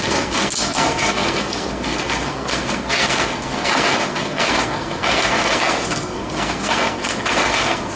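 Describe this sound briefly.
Long knife sawing back and forth through the crust of a homemade wholemeal loaf on a wooden cutting board, with repeated rasping strokes.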